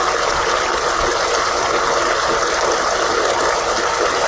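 Oily tomato stew simmering in a saucepan, bubbling and sizzling: a faint, steady hiss with small crackles.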